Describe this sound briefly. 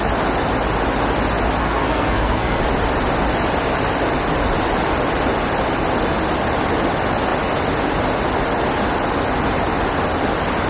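Fast-flowing river water rushing steadily.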